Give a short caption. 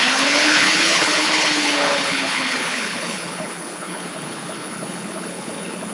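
A vehicle passing by.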